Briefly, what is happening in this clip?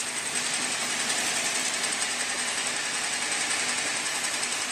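Automatic 10ml vial filling and sealing machine running steadily: a rapid, even mechanical clatter with a constant high-pitched whine.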